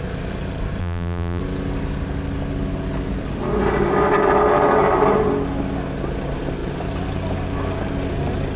LA BAIGNOIRE DES AGITÉS/La dameuse et le rateaux
Toulouse, France